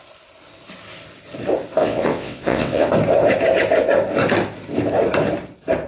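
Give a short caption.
Spoon stirring and scraping through a thick pickle in an aluminium pot, knocking against the pot. A few separate knocks come first.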